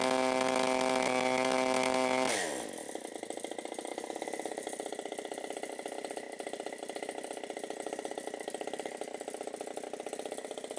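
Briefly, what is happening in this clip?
17cc two-stroke petrol model-aircraft engine running fast on a test stand.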